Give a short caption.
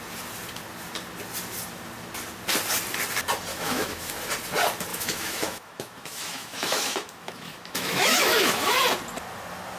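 Hard plastic food containers clacking and knocking as they are shifted in a chest freezer, with plastic bags crinkling; later, clothes rustling and being packed into an open suitcase, with scattered knocks.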